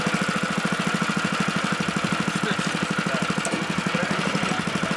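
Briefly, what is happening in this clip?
Small petrol engine of a portable rail drilling machine running steadily, its sound changing abruptly several times between shots.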